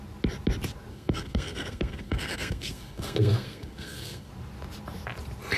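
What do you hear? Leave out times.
Stylus tip tapping and scratching on a tablet's glass screen while writing out an equation by hand.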